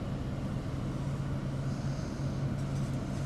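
Emerson Quiet Kool window air conditioner running with its compressor cycled off: the fan blows steadily with a constant low motor hum. Paper rustles briefly near the end.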